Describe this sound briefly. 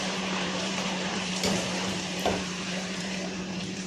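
A spinach puri deep-frying in hot oil in a kadhai: a steady sizzle that slowly dies down.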